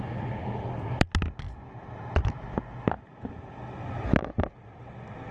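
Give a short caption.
Swimming-pool water heard underwater through a GoPro in its waterproof housing.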